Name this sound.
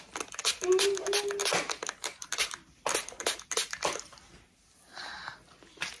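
spray bottle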